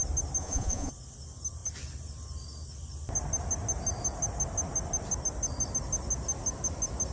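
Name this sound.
insect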